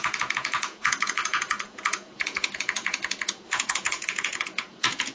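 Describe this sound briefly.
Typing on a Monstargear Ninja71 mechanical keyboard fitted with C3 Equalz x TKC Banana Split linear switches, the board sitting directly on a wooden desk with no desk mat.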